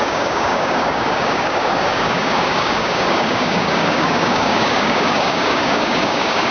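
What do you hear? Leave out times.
Ride-on miniature live-steam train running along its track, heard from a riding car: a steady rattle and rumble of small wheels on the rails.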